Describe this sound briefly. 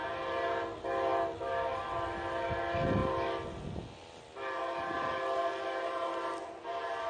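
Amtrak locomotive 822's multi-chime air horn sounded over and over in a long series of blasts, mostly long with a few short ones and brief breaks between, growing louder as the train approaches.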